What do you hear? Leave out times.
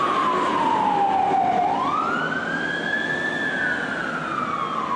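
Fire truck siren wailing.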